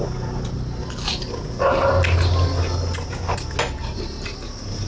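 Close-up eating sounds of a person eating rice and dal by hand: chewing and wet mouth smacks with a few sharp clicks. A louder, brief sound comes about two seconds in, followed by a low hum lasting about a second.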